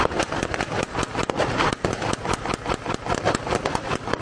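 An engine idling with an uneven, pulsing beat, about eight pulses a second.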